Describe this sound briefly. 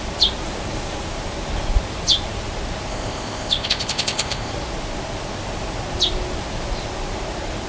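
Eurasian tree sparrows calling during a fight.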